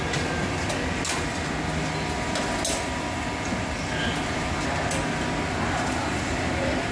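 Ring donuts deep-frying in a commercial fryer: a steady sizzle of hot oil over a low hum, with a few sharp clicks as metal tongs knock against the wire frying basket.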